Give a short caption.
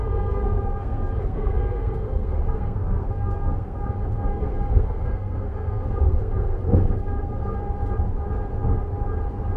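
Uijeongbu LRT light-rail car running, heard from inside the car: a steady low rumble under a layered electric motor whine.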